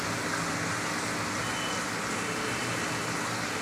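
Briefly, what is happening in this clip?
Aquarium air pump running with a steady hum, and air bubbles from the airstone streaming up through the tank water with a steady hiss.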